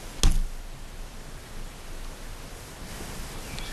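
Steady background hiss with a single sharp knock about half a second in.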